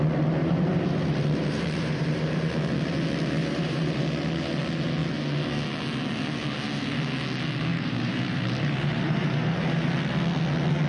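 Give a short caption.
A pack of racing karts' engines running hard together, their many overlapping pitches rising and falling as the karts accelerate and slow through the corners.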